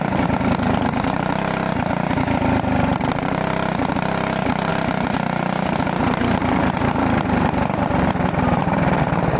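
Single-cylinder Briggs & Stratton Animal four-stroke kart engine running steadily, heard close up from a camera mounted on the kart.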